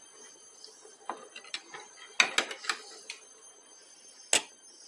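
Scattered light clicks and knocks of kitchen items being handled: a cluster of quick clicks about two and a half seconds in, then two sharper single knocks near the end.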